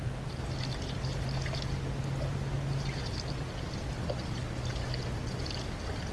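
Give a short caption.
Coolant mix of distilled water and Water Wetter poured from a plastic jug through a funnel into a motorcycle's coolant reservoir: a steady trickling pour.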